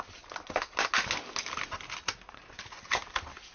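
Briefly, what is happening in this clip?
Plastic lure packaging being bent, crinkled and torn open by hand: irregular crackles and sharp snaps.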